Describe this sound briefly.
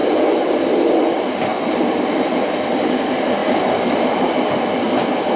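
Inside a passenger carriage of a locomotive-hauled train running at speed through a railway tunnel: steady, loud rolling noise of wheels on track.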